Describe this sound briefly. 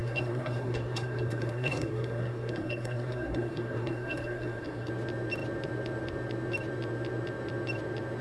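Bench test equipment giving a low, steady electrical hum and a faint high whine.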